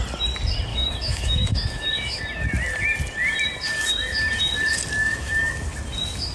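Birds chirping and whistling in many short, repeated calls, with a single dull thump a little under one and a half seconds in.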